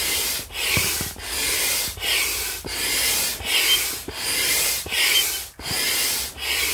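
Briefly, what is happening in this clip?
Large INTEX 68615 hand pump pumping air through a hose into an inflatable turtle pontoon.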